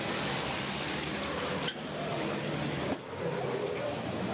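Several racing trucks' turbo-diesel engines running hard as the pack passes through a corner, a dense, loud engine noise. It breaks off abruptly twice, about two and three seconds in.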